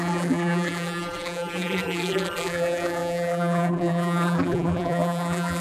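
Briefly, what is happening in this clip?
Dirt bike engine revving hard, its pitch swinging up and down again and again as the throttle is worked.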